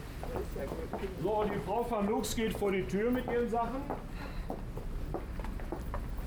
ARTO, Hamm, Germany - Rundgang durchs Lutherviertel (4)
We are joining here a guided tour through the city’s art and artists’ quartiers, the “Martin-Luther Viertel” in Hamm. Chairman Werner Reumke leads members of the area’s support associations (“Förderverein des Martin-Luther-Viertels”) through the neighborhood. Only two weeks to go till the big annual Arts-Festival “La Fete”…
Wir folgen hier einer ausserordentlichen Stadtführung durch das Martin-Luther-Viertel, das Kunst und Künstlerviertel der Stadt. Werner Reumke, Vorsitzender des Fördervereins begeht das Quatier zusammen mit Vereinsmitgliedern. Nur noch zwei Wochen bis zum grossen jährlichen Kunst- und Kulturfest “La Fete”…
recordings are archived at:
18 August 2014, 19:31